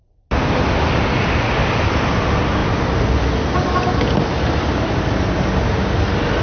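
Steady street-traffic and car-engine noise that starts abruptly about half a second in, with a single sharp knock a little past four seconds.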